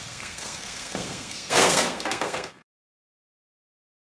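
A door slammed hard, a loud crash about two seconds in that rattles for a moment before the sound cuts off suddenly.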